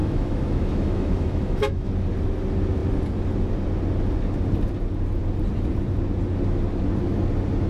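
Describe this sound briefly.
SANY 6x4 dump truck running on the road, heard from inside the cab: a steady low engine drone with road noise.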